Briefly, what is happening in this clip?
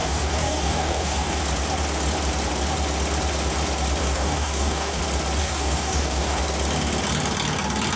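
Volkswagen Beetle's air-cooled flat-four engine idling shortly after a cold start.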